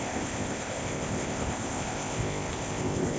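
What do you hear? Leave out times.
Heavy rain pouring down steadily onto flooded paving, a dense, even hiss of falling and splashing water.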